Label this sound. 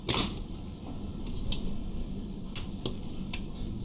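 camera shutter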